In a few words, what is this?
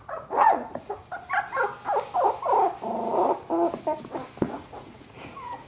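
puppy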